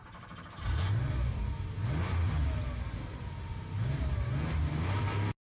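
A car engine accelerating, growing louder about half a second in, its pitch climbing twice, then cutting off suddenly near the end.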